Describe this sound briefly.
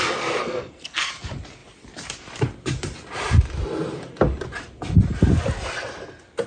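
Sewing machine parts and accessories being handled on the table: a string of knocks and thunks with some rustling between them.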